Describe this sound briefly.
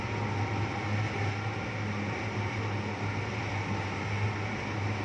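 A motor boat's engine running steadily under way, a constant drone mixed with the rush of water from the wake along the hull.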